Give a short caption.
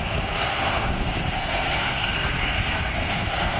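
Boeing 737-500's CFM56-3 turbofan engines running, a loud, steady jet noise over a low rumble.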